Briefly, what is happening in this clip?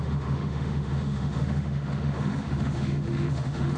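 Pontiac Grand Prix's 3.1-litre V6 idling steadily just after a cold start.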